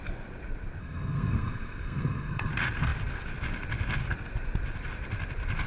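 Running river water and wind on the microphone, with rustling of handling and one sharp click about two and a half seconds in.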